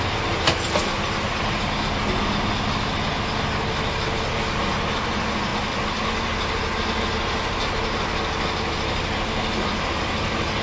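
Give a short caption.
Scania P410 truck's diesel engine idling steadily, heard from inside the cab.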